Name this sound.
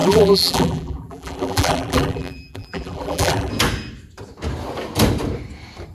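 toolbox drawer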